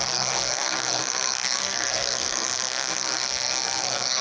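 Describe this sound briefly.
Electric clippers shaving the pile of a tufted rug.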